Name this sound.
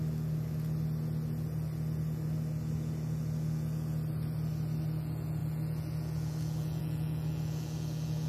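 machine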